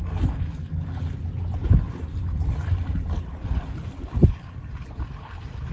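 Wind buffeting the microphone: a low rumble that swells briefly about two seconds in and again about four and a half seconds in.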